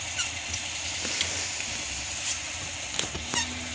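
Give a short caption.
Scattered metallic clicks and knocks from hand tools working on a Mitsubishi L300 van's gear-shift linkage, at irregular intervals, over a steady low rumble.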